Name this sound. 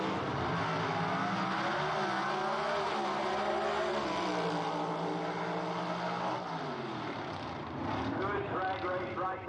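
drag car engine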